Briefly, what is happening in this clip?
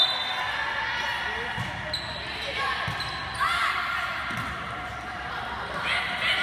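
Echoing gym din of an indoor volleyball match: many overlapping voices of players and spectators calling out, with a few sharp ball hits.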